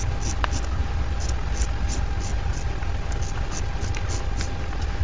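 Straight razor scraping hair and stubble off a man's scalp in short, rasping strokes, about three a second.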